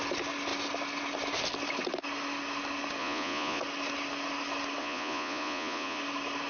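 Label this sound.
foam insulation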